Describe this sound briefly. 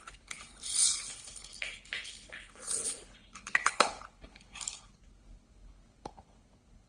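Small plastic containers of slime add-ins being handled and opened: several bursts of dry handling noise with short pauses between.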